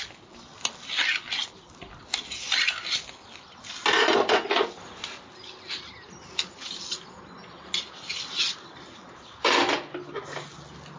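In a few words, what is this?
cooking utensils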